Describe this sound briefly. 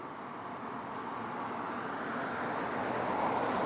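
Crickets chirping in a steady high-pitched trill.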